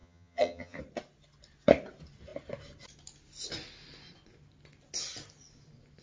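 Handling noises: a few small knocks and clicks in the first second, one sharper click about two seconds in, then two short rustles.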